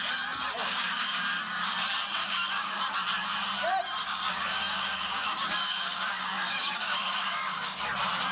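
A large flock of domestic ducks quacking loudly and continuously, many calls overlapping into one steady clamour.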